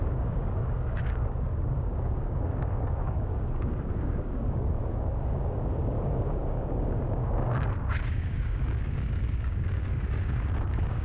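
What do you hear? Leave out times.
Wind buffeting the camera's microphone in paragliding flight: a loud, steady low rumble of airflow noise.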